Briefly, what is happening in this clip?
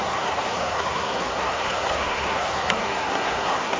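Steady rushing outdoor ambience, an even hiss like running water, with a few faint bird chirps and occasional small clicks.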